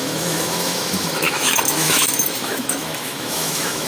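An American Mastiff and a Bernese mountain dog play-fighting, with low dog growling and a louder, sharper burst of dog noise about one and a half to two seconds in.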